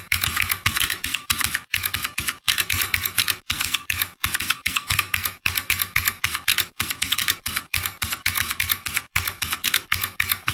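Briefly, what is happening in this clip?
Computer keyboard being typed on, a fast run of key clicks broken by brief pauses between bursts of typing.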